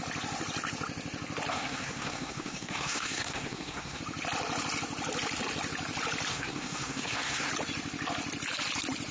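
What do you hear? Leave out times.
Shallow paddy water sloshing and splashing in several short bursts as a person wades and handles plastic-bottle fish traps.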